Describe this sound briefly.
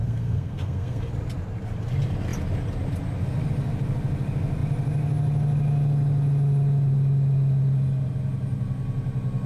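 Vehicle engine and road noise heard from inside the cab at highway speed, a steady low drone.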